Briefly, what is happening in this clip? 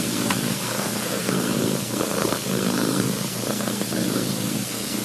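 Sphynx cat purring faintly and steadily while kneading a blanket, with a couple of faint clicks.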